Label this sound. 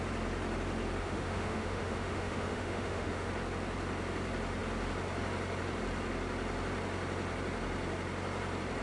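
car engine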